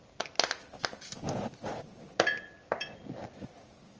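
A run of sharp clicks and crackles from a small plastic capsule being handled and twisted over a stainless-steel pot, with a loud ringing metallic clink about two and a half seconds in and a lighter one just after.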